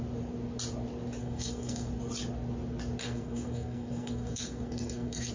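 Quick, irregular scratchy strokes of a cleaning tool scrubbing a dirty Glock 43X pistol part by hand, with a sharper tick about three-quarters of the way through, over a steady low hum.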